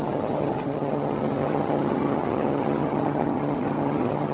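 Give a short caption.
Car engine and tyre noise inside a moving police patrol car on the freeway.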